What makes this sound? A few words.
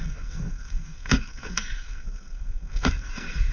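tool strikes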